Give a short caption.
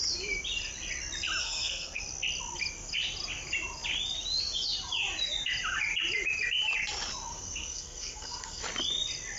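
Birds chirping and calling in clusters of short notes, over a steady high-pitched insect trill.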